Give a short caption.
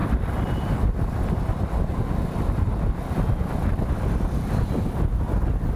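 Wind buffeting the microphone of a moving motorcycle, a dense low rumble with the bike's engine and road noise mixed in.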